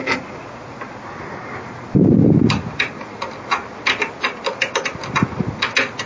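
Small, quiet metallic clicks and taps at an uneven pace, from hands working a steel change wheel and its pointed indexing arm on a homemade dividing head. A low dull thump about two seconds in is the loudest sound.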